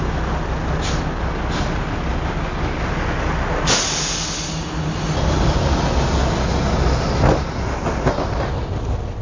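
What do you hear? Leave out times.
Low-floor city bus idling at the stop with its door open, its engine a steady low hum. Pneumatic air releases hiss over it.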